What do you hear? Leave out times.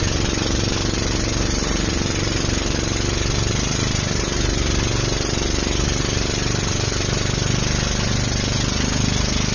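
Engine of a tow boat running steadily at speed while pulling a banana boat, loud and close.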